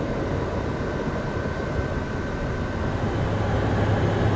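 A HondaJet's GE Honda HF120 turbofan engine running, heard from inside the cabin as a steady rushing noise. A low hum grows louder about three seconds in.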